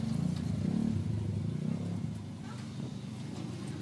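Water poured from a plastic jug splashing onto a corrugated metal roof sheet, as a leak test on a patched joint. A steady low mechanical hum runs underneath and is the loudest sound.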